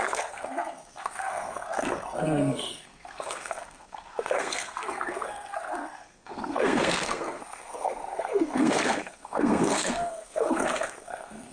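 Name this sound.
water splashing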